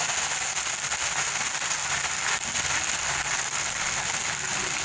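Uttapam batter sizzling in a hot, oiled pan, a steady hiss that slowly gets quieter.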